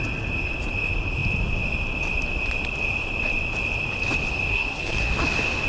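Crickets trilling in one steady high tone, over a low rumble with a few faint clicks.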